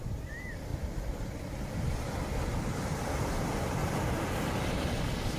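Wind blowing hard across the microphone, a low rumbling buffet that grows gradually louder. A short high chirp sounds about half a second in.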